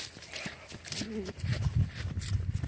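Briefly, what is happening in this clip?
Irregular soft thumps and clicks of footsteps and dogs' paws on grass as dogs play with a ball, over a low rumble.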